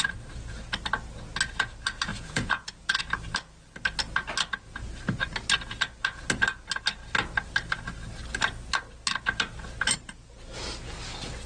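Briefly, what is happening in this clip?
Hand tools clicking and clinking on metal while a brake master cylinder is worked loose.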